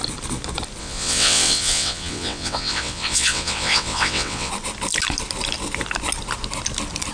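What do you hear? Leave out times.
Chewing gum: irregular wet smacks and clicks throughout. A marker now and then strokes across the paper of a word search book.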